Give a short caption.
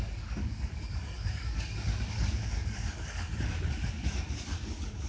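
Loaded coal hopper cars rolling past, their steel wheels clacking over rail joints above a heavy steady rumble.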